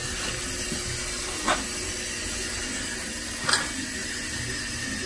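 Steady hiss of water running into a newly installed steam boiler as its automatic water feeder fills it, with two short knocks about one and a half and three and a half seconds in.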